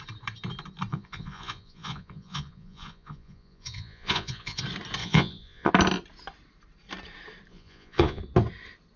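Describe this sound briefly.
Bare metal chainsaw cylinder and crankcase half being handled and fitted together on a workbench: a run of small clicks, clinks and knocks, with a few heavier knocks as the parts are set down.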